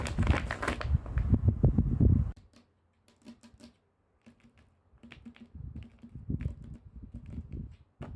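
Tape-covered paper squishies crinkling loudly as they are squeezed. After a short pause about two and a half seconds in, long acrylic nails tap and scratch on the taped surfaces in a run of quick clicks.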